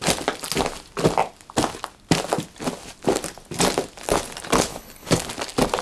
Sound effects > Human sounds and actions
Warlking on dry bark crunch (woody gravel) XY
Subject : Hand held recording of me walking on some tree bark and dusty ground in a barn where we keep the wood. Date YMD : 2025 04 22 Location : Gergueil Indoor, inside a barn where we keep the wood. Hardware : Tascam FR-AV2 Rode NT5 XY mode. Weather : Processing : Trimmed and Normalized in Audacity.
bark, barn, foot, foot-steps, footsteps, FR-AV2, indoors, NT5, Rode, step, Tascam, walk, Walking, wood, woody, woody-gravel, XY